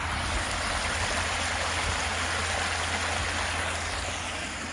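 Brook water running steadily, a continuous rushing sound.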